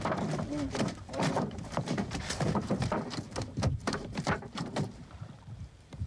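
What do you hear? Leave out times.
A large fish thrashing in a net on the wooden bottom of a fishing boat.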